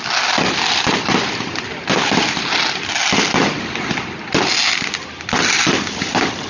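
Aerial fireworks going off: an irregular run of sharp bangs, about two to three a second, with a hissing haze between them.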